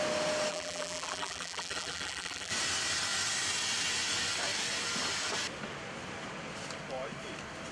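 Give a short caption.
Steady rushing hiss with a constant hum, typical of aircraft and ground equipment running on an airport apron beside an airliner.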